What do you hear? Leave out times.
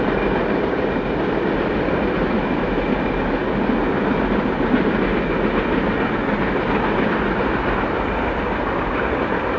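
A diesel-hauled oil tank train rumbling away along the track.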